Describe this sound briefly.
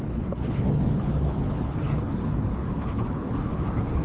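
Steady engine rumble.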